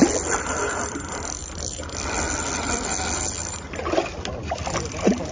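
Spinning reel being cranked while a hooked trout is played in on a bent rod, a light continuous mechanical whirr that stops abruptly about three and a half seconds in, followed by a few faint clicks.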